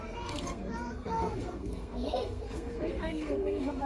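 Children's voices and people chattering over one another, with no clear words.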